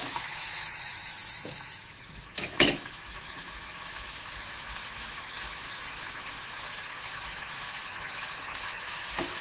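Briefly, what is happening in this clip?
Sliced beef sizzling as it is stir-fried in a small enamel saucepan, with a spatula repeatedly scraping and knocking against the pan.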